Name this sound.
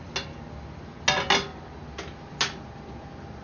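kitchen utensils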